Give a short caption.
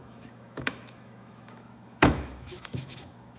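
Tesla Model S rear door trim panel being pressed home by hand, its clips snapping into the door: four sharp knocks.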